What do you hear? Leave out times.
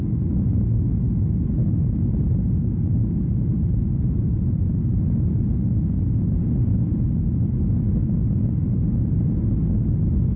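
Steady low rumble of a Boeing 737 airliner's engines and airflow, heard from inside the passenger cabin during the descent to land.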